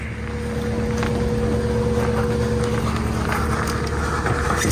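Honda Big Red three-wheeler, engine off, being pushed by hand down a trailer ramp: its knobby tyres rolling and the rider's footsteps, over a steady low hum, with a sharper knock near the end.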